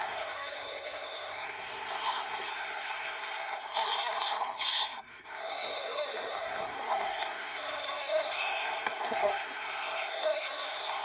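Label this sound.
toy motor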